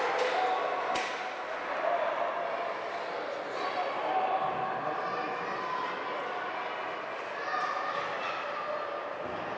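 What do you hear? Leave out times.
Indoor ice-rink sound during a hockey game: indistinct voices of players and spectators echoing in the arena, with sharp knocks of pucks and sticks striking the ice and boards scattered through.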